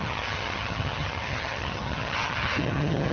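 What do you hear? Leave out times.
A Boeing 737-800's twin CFM56-7B turbofan engines running at low taxi power as the jet rolls past.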